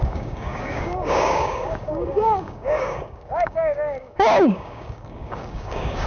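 Scattered short shouts and calls from coaches and players on a football practice field as the players sprint off, the loudest a single falling yell about four and a half seconds in.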